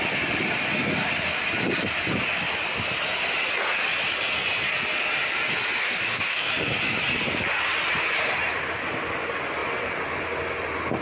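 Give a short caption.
Concrete batching plant running.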